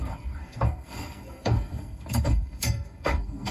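Sharp clicks and knocks of a model railway diesel locomotive being handled and set on the track: about six, spaced irregularly, the loudest about one and a half and two and a half seconds in.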